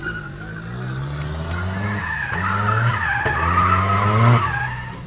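Lada VAZ-2107 drifting in circles: its engine revs in repeated rising pulls while the rear tyres squeal on the asphalt. It is loudest about four and a half seconds in, then eases off near the end.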